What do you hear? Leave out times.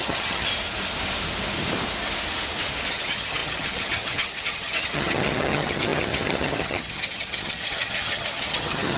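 Canadian Pacific freight train passing close by, with the steady rolling noise of its freight cars' wheels on the rails and faint wheel squeal at times.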